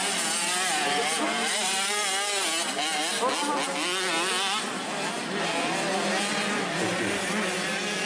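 Motocross dirt bike engines revving hard, their pitch rising and falling again and again as the throttle is worked.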